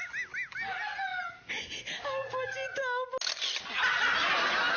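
Wordless, high-pitched, pitch-shifted voice sounds that waver up and down, then from about three and a half seconds in a loud hissing noise that takes over.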